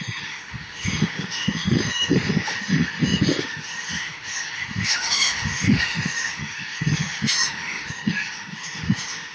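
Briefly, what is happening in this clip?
Birds calling over irregular low thumps and rubbing.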